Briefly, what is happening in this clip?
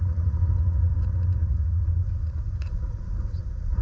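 Volvo truck's engine and road noise heard from inside the cab while driving: a steady low rumble.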